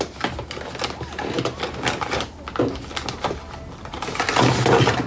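Foil sheet-mask packets crinkling and rustling as they are handled and shuffled through, with scattered light clicks and taps.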